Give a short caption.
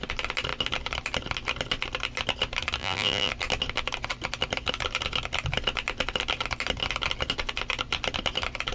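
Steady rapid typing on a Sikakeyb SK1 mechanical keyboard with an FR4 plate, Kailh Box Cream linear switches and NK Sand keycaps: a dense stream of keystroke clacks.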